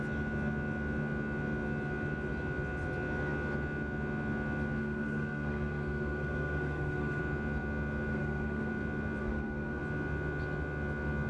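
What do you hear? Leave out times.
Airbus A320 turbofan engines heard from inside the passenger cabin in flight.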